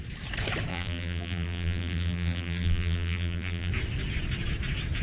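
Shallow floodwater splashing and dripping as a small fish is worked free of a gill net by hand, with a short splash about half a second in and a soft knock near the three-second mark. A steady high chirring sits behind it.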